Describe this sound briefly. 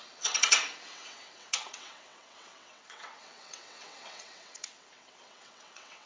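Light metallic clicks and taps from steel V-blocks, a clamp and an alignment pin being handled on a milling machine table.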